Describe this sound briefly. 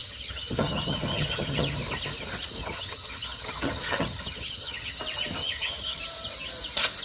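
Insects chirring steadily at a high pitch.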